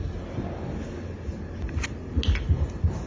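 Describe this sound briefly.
Small containers and caps being handled on a stone countertop: a few sharp clicks and taps.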